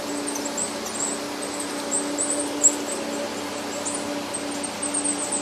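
High, thin calls of small woodland birds: short notes scattered through, with a quick run of notes about five seconds in, over a steady hiss. A single sharp click comes near the middle.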